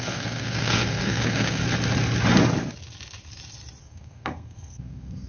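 Burger patties sizzling on a grill over open flame, a steady hiss that cuts off abruptly about two and a half seconds in. A single light tap follows.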